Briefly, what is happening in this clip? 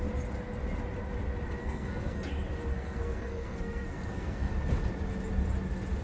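Tateyama Tunnel Trolleybus running steadily through its tunnel, heard from inside the cabin: a continuous low rumble of the rolling bus with a steady electric whine of several tones that drift slightly in pitch.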